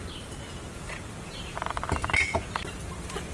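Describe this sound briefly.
Kitchen knife striking a thick wooden chopping block while cutting garlic: a few single knocks.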